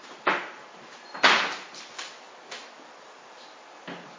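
Kittens scrambling in a pop-up mesh play tunnel, its fabric and wire frame rustling and knocking on a wooden floor. There are two loud knocks about half a second and one and a half seconds in, then a few lighter ones.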